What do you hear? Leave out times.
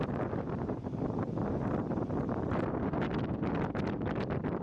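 Heavy wind noise buffeting the microphone on a moving motorcycle, a loud, rough rushing with irregular gusty flutters, with the bike's running sound underneath.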